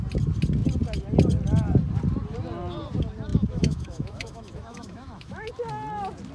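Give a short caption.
Indistinct voices of farmworkers talking in the field.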